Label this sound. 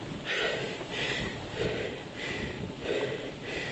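breathing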